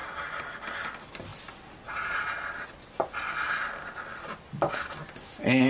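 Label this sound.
scratch-off ticket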